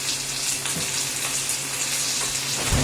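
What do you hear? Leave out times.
Soaked, swollen wheat grains toasting in a hot frying pan, sizzling steadily.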